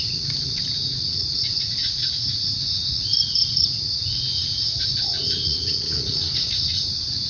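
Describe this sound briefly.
Steady high-pitched drone of insects in swampy grassland.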